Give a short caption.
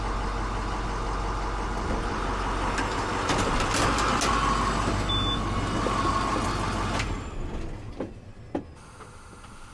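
Converted school bus driving along a road, heard from inside the cab: steady engine and road noise with rattles and a few knocks.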